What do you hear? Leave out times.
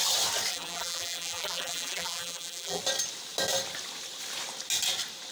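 Chicken pieces sizzling as they fry in oil in an iron karahi, with a spatula stirring and scraping against the pan in frequent, irregular sharp strokes over the steady hiss.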